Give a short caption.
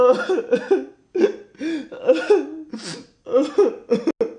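A person's voice making short, broken vocal sounds without clear words, such as coughs, gasps and groans, with the pitch sliding up and down.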